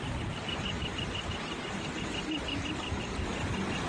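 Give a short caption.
Steady rushing noise of wind buffeting the microphone over flowing river water.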